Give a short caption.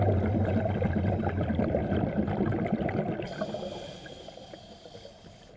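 Scuba diver breathing through a regulator underwater: a short hissing inhale.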